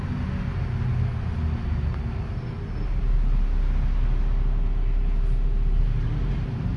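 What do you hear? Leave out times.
Interior noise of an articulated city bus riding.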